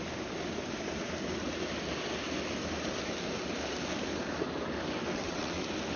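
Creek water rushing over a shallow riffle, a steady rush with no breaks.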